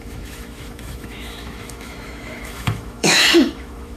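A single short cough about three seconds in, just after a faint click; otherwise low room noise.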